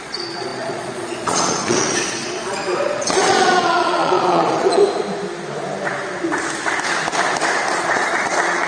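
Badminton rackets striking a shuttlecock during a rally, sharp cracks about one and three seconds in, heard over the voices of players and spectators in an echoing hall.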